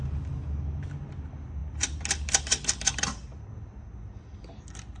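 A quick run of about a dozen light clicks and rattles, starting about two seconds in and lasting just over a second: small hardware being handled while a plastic LED trailer light is fitted to its steel rack bracket.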